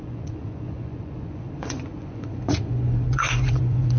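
A few light, scattered clicks and taps as a fountain pen and a small paper chromatography strip are handled, the loudest pair near the end, over a faint low hum.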